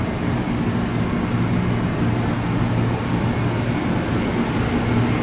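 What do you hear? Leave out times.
Steady low hum of an electric train standing at the platform.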